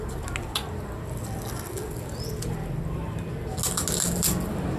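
Several sharp crunches of a shrimp cracker (krupuk udang) being bitten, clustered about four seconds in, over a faint low hum.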